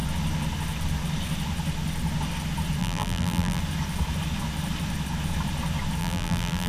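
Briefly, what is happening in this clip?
A boat's engine running steadily at low speed, a constant low hum with no change in pitch.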